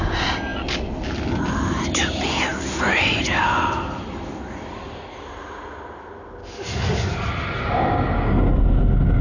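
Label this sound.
whispering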